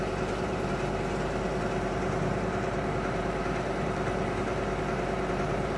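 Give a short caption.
Skumix foaming unit running steadily, a constant machine drone with two held tones, as it feeds disinfectant foam to a spray lance. The sound does not change.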